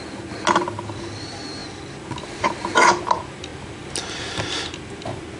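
A few sharp metal clicks and clunks from a padlock being handled and set in a small bench vise, with a quick cluster of clicks about two and a half seconds in.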